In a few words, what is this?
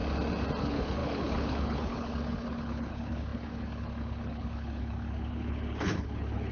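skid steer engine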